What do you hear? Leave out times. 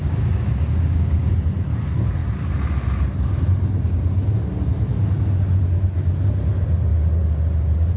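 Engines of a field of dirt-track race cars running as they circle a clay oval, a loud, steady low rumble from the pack.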